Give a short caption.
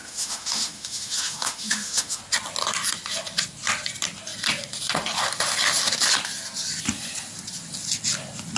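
Cardboard and plastic packaging handled by hand.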